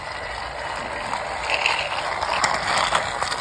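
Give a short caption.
Motorized toy train running on plastic track.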